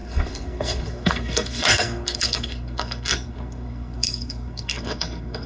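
Scattered light plastic clicks and taps, with one sharper click about one and a half seconds in, as a slot car is handled and set on the track. A faint steady hum lies under them.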